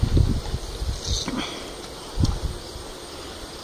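Hands squeezing a lemon over a plastic strainer: soft handling noises with a brief splash of juice about a second in and a light knock about halfway, over a low wind rumble on the microphone.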